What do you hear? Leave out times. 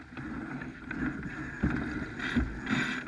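Wind buffeting the microphone and water rushing along the hull of a Farr 280 racing keelboat under sail, with scattered knocks and rattles from lines and deck gear.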